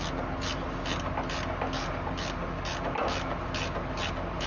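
Hand ratchet wrench being worked back and forth on a long engine-mount bolt: a steady run of short, high clicking strokes about four a second, with one sharper knock about three seconds in.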